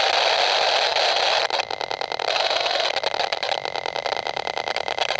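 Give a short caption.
Radio-frequency meter's audio output giving a loud, rapid buzzing crackle of evenly spaced ticks with a thin steady whistle, changing texture a few times. It is the meter rendering the microwave emissions of a nearby Wi-Fi router as sound.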